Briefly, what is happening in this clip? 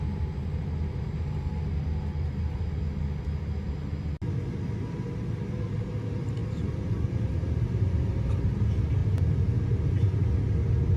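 Cabin noise inside a Boeing 787-8 as it taxis: a steady low rumble from the engines and rolling wheels.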